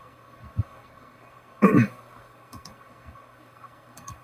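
A few faint, sharp computer mouse clicks while elements are selected in a web page inspector, with one short wordless vocal sound from the narrator about two seconds in, falling in pitch.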